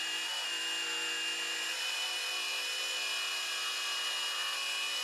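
Ridgid jigsaw running steadily as its blade cuts through a wooden board, removing the waste between drilled holes. A steady high whine sits over the noise of the cut.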